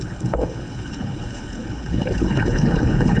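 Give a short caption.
Scuba diver breathing through a regulator underwater.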